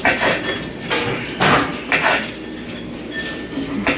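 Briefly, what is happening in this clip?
Dishes and utensils clinking and knocking: about half a dozen separate sharp clatters.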